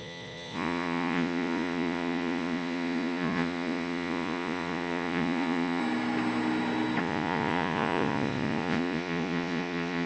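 H-bot 3D printer printing, its stepper motors running on A4988 drivers at 1/16 microstepping and whining with tones that shift as the head moves. A quieter steady hum comes first, and the louder motor noise starts about half a second in.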